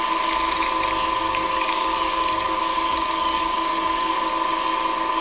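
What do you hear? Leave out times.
Centrifugal casting machine for soft-plastic fishing lures spinning its mould at 1500 rpm: a steady, high motor whine.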